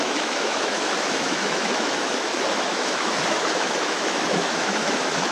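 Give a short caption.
Creek water flowing: a steady, continuous rush of running water.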